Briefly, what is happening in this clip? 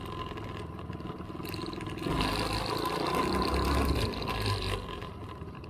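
Small off-road vehicle engine running as it rides along a dirt trail, its level rising and falling through the ride.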